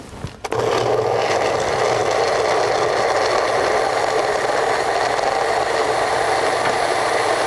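Personal single-serve blender starting about half a second in and then running steadily, puréeing a liquid soy marinade with chunks of onion, ginger and garlic.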